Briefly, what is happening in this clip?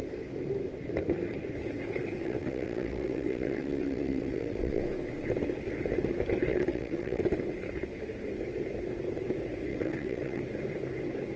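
H0 model train running along the track, heard from on board: a steady rumbling running noise with scattered small clicks.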